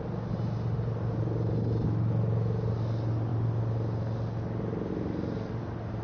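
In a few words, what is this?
motor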